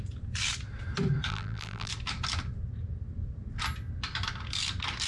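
Light metallic clicks and clinks of rocker arms and their lock nuts being handled on an LT1 small-block's exposed valvetrain, with one louder knock about half a second in. A steady low hum runs underneath.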